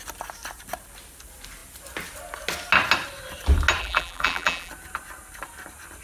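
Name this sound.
stirring utensil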